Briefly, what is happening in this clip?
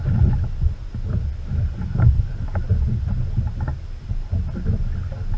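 Wind buffeting the microphone and water slapping against a small boat's hull, an uneven low rumble with scattered light clicks.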